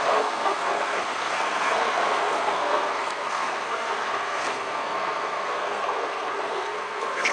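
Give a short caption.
Steady car-interior road and engine noise, sped up fourfold.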